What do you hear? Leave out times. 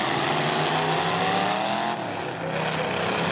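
Demolition derby cars' engines revving hard at high rpm, pitch rising and falling as the jammed cars push against each other with wheels spinning.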